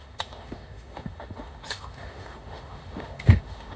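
Close-miked chewing and biting of mutton goat head: irregular wet mouth clicks and smacks, with a louder low thump about three and a half seconds in.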